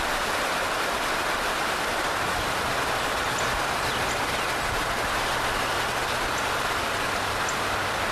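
Water rushing over a low river weir: a steady, even hiss of flowing water.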